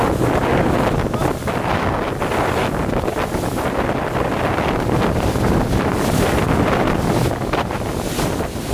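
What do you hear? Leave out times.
Wind buffeting the microphone in gusts over the splash of choppy sea against a small boat's hull.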